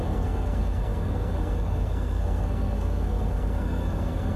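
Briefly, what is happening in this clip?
Sling light aircraft's piston engine and propeller running steadily at low ground power, heard from inside the cockpit as a constant low drone.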